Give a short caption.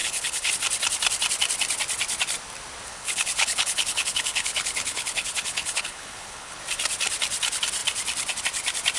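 Wooden hand-drill spindle spun back and forth between the palms against a wooden hearth board, grinding in quick rhythmic strokes.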